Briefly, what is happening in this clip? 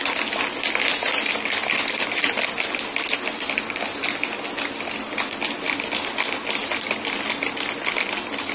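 Chia seeds pouring from a plastic pouch into a steel bowl of milk.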